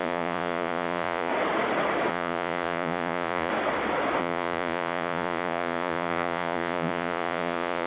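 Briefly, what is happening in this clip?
Fast-flowing shallow river rushing and churning over rocks: a steady, even rushing sound.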